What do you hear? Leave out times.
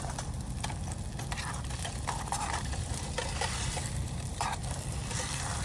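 Egg frying in a small metal pan on a gas camping stove, sizzling, with scattered clicks and scrapes of a metal spatula and pot gripper against the pan.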